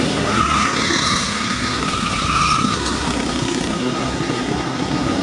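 Small go-kart engines running at speed around a track. The whine of one nearby kart falls slightly in pitch over a few seconds, and another kart's whine comes up near the end.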